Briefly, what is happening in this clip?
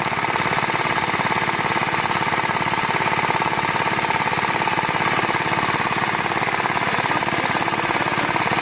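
Small engine running steadily with a rapid, even knocking beat.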